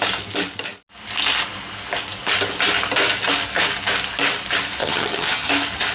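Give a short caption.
Lentils, garlic, curry leaves and dried red chillies frying in a little oil in a kadai, sizzling and crackling, with a wooden spatula scraping and stirring against the pan.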